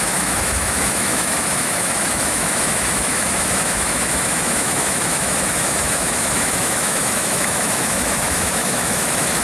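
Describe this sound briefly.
Shallow stream running over rocks.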